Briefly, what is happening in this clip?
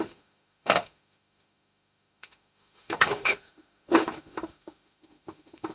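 Irregular clicks, taps and knocks of a hard plastic charger case and metal hand tools being handled and set down on a workbench, some with a duller thud.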